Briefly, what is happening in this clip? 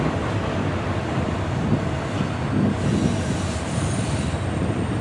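Intermodal container freight train rolling on curving track with a steady rumble of wheels on rail.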